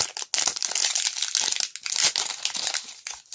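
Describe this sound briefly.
Foil wrapper of a Magic.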